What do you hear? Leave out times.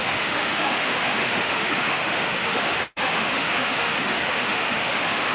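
Steady hiss of noise with no clear tone or rhythm.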